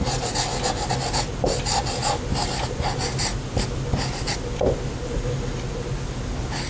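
Dry-erase marker writing on a whiteboard: faint, short squeaky strokes in quick clusters, with two sharp taps, the louder near the middle.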